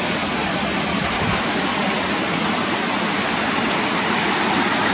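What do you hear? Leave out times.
Steady rush of a mountain stream running over rocks, with a few brief knocks on top.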